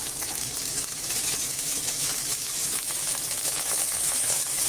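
Hot olive oil sizzling in a non-stick frying pan: a steady hiss full of small crackles, the oil spattering ('well jumpy').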